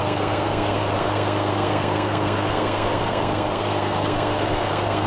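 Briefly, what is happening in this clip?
Walk-behind rotary lawn mower running steadily at a constant speed, tipped back with its blade spinning.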